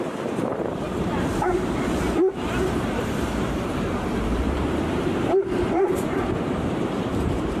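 A dog barking a few times, short separate barks, the loudest about two and a half and five and a half seconds in, over a steady rumble of wind on the microphone.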